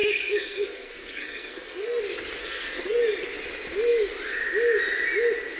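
Rose-crowned fruit dove hooting, a series of short, deep hoo notes. A quick run of hoots ends about a second in. A new series begins slowly about two seconds in and speeds up, with other birds chirping higher up behind it.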